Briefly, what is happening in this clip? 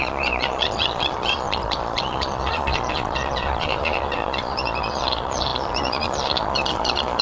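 Eurasian reed warbler singing: a long, unbroken run of rapid chattering notes, over steady background noise.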